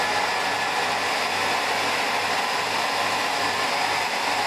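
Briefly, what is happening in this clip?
Handheld electric hair dryer running steadily, an even rush of blown air, used to dry a poodle's coat.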